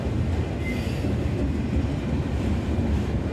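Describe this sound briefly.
Autorack freight cars rolling past close by: a loud, steady rumble of steel wheels on rail with occasional sharp clicks and a faint high steady squeal.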